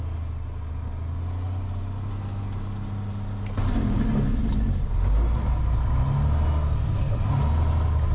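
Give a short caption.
Freightliner day cab semi truck's diesel engine heard from inside the cab while driving.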